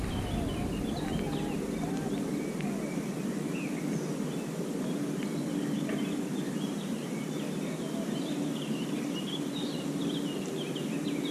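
Birds chirping and calling with many short, quick notes, over a steady low hum and background noise.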